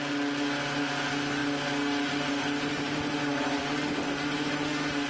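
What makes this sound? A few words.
multirotor drone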